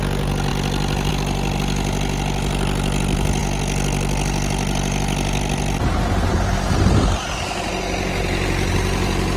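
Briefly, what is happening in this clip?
A farm engine running steadily.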